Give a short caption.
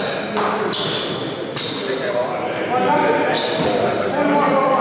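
Basketball game sounds in a gym: a basketball bouncing on the hardwood floor as it is dribbled, as a string of short sharp strikes, with players' voices calling out, echoing in the large hall.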